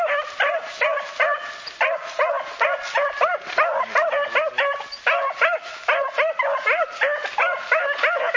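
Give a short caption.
Beagles baying while trailing: a rapid, almost unbroken run of short, high barks that overlap.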